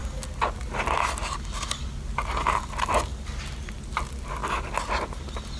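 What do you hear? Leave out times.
Eating sounds: wooden chopsticks clicking and scraping in a bowl of noodles, with a person chewing. There is a steady low hum underneath.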